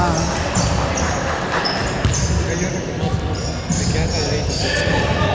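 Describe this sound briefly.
Basketball being dribbled on a hardwood gym floor, with short high sneaker squeaks, in an echoing gym.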